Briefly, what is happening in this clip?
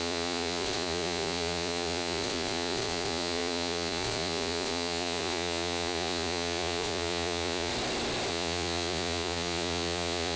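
Small quadcopter drone's motors and propellers whining, heard close up from its own onboard camera. The steady buzz drifts slightly up and down in pitch as the drone manoeuvres.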